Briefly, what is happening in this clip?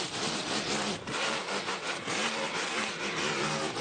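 Small gasoline engine of lawn-care equipment running steadily, its pitch wavering, cut by two sudden short gaps.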